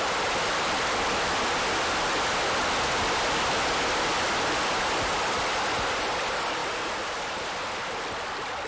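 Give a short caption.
Loud, steady rush of flowing water, like a waterfall.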